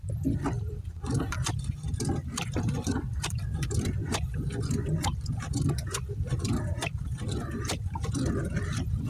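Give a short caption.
Irregular clicks and knocks of a fishing longline being hauled in by hand over the side of a small boat, over a steady low rumble.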